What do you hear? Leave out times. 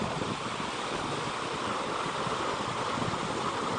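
Surf breaking and washing up a sandy beach, a steady rush of waves mixed with wind on the microphone.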